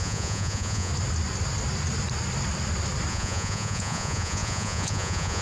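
Steady high-pitched insect chorus, two continuous shrill tones held throughout, over a low rumble, with a couple of faint ticks about three and a half and four and a half seconds in.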